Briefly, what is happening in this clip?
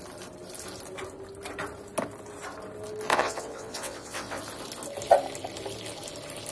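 Water running steadily from a tap.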